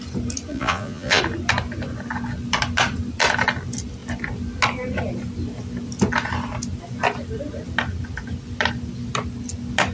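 Irregular light clicks and taps, about one or two a second, over a steady low hum: handling noise as the phone is moved about over a table of plastic toy figures.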